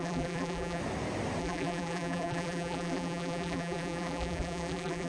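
Sea surf breaking and washing ashore, a steady rush of noise with no single wave standing out.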